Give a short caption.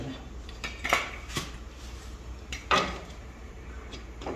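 Irregular metallic clinks and knocks of hardware and tools being handled while a locking caster is fitted into the square-tubing leg of a steel plasma table.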